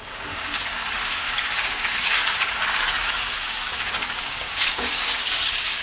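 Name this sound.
blow dryer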